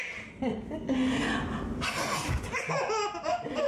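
Baby laughing hard in repeated breathy bursts with short pitched catches between them.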